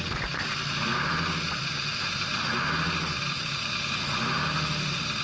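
Old truck's engine idling just after a cold start, at about 500 rpm, heard from inside the cab. Its low note swells and eases about every second and a half.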